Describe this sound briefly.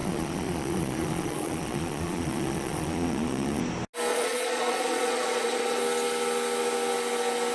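CO2 laser cutter running while it cuts acrylic sheet: a steady machine whir.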